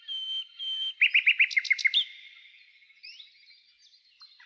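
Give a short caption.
Several songbirds singing together.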